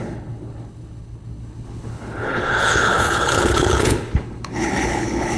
Sound effects > Objects / House appliances
Moving and Handling Tea Cup
A tea cup and doing things with it.
cup, mug, slide, spoon, tea